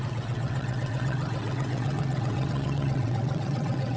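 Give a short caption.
1968 Pontiac LeMans engine running as the car is driven, revving up a few times.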